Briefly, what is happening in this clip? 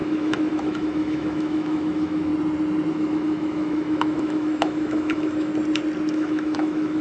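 Silicone spatula stirring white glue and orange paint in a glass bowl: soft squishing with scattered light taps, over a steady low hum.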